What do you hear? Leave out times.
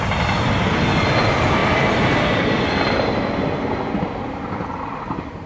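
Thurbo Stadler GTW electric railcar passing.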